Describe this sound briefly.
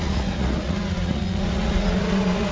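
Quadcopter drone's electric motors and propellers whining, heard from the onboard camera, the pitch rising and falling repeatedly as the throttle changes.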